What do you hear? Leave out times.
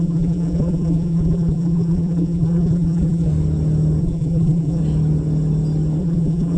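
A steady low hum with a few fainter tones above it, unchanging throughout: background room tone.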